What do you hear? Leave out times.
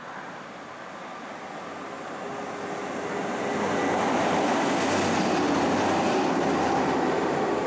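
Northern Class 195 diesel multiple unit running through a station.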